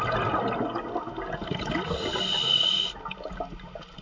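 Scuba regulator heard underwater: a diver's exhaled bubbles gurgling for about two seconds, then a short hiss of breath drawn through the regulator that stops about three seconds in.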